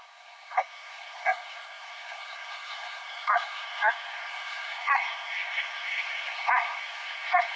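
Canada geese honking: about eight short, separate honks at uneven intervals.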